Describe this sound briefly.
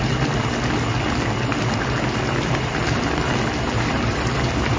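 A pan of chicken adobo simmering in its soy-sauce broth with a steady bubbling, over a low steady hum.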